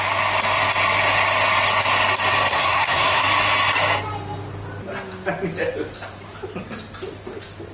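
Electric coffee grinder running steadily for about four seconds, with scattered sharp clicks over it, then cutting off suddenly.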